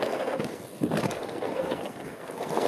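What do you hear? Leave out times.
2013 Norco Truax hardtail mountain bike rolling fast down a dirt trail: tyre noise on packed dirt and loose gravel, with frequent clicks and rattles of the chain and frame over bumps.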